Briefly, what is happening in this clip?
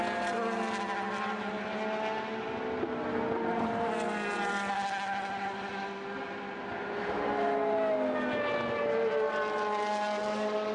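Several endurance race cars, prototypes and GT cars, passing one after another at speed, their engines overlapping. The engine notes keep rising and falling as each car changes gear and goes by.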